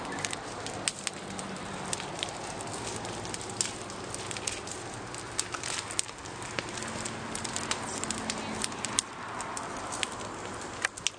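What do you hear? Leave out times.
Open bonfire of branches and rubbish burning, crackling with many sharp pops over a steady rush.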